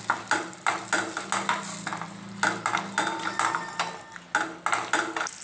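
A wooden spatula stirring a tempering in a stainless steel kadai, scraping and knocking against the metal pan in quick, irregular clicks, over a low steady hum.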